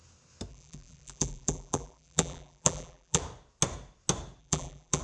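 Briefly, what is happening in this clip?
Hammer striking a steel pin punch to drive roll pins out of the pinion shafts of a Farmall 300 torque amplifier's planet carrier.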